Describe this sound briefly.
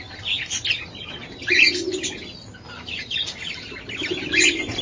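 Fischer's lovebirds chirping in short, high calls among many sharp ticks of pecking at leaves.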